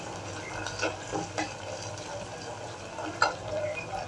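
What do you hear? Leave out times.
Plastic spatula stirring and scraping sliced onions and ginger-garlic paste through hot oil in a stainless steel karahi.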